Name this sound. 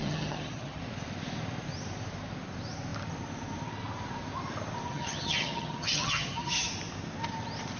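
animal calls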